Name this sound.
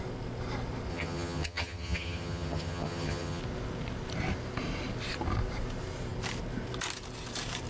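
handling noise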